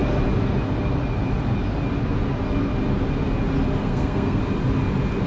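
Steady low rumble and hum of a double-deck Île-de-France commuter train standing at an underground station platform, with a faint, steady high whine over it.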